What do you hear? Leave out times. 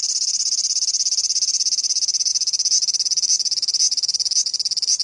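Large brown cicada (abura-zemi, Graptopsaltria nigrofuscata) singing.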